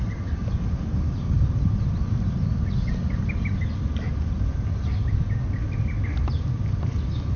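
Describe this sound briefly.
Outdoor ambience.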